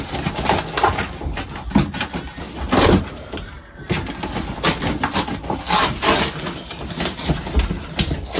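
Scissors cutting open a cardboard box, with the cardboard rustling and knocking as it is handled: a string of uneven scrapes and knocks, the loudest about 3 and 6 seconds in.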